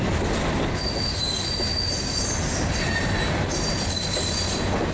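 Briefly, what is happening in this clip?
Freight train covered hopper cars rolling past, steel wheels squealing on the rail in short high-pitched squeals over a steady rumble.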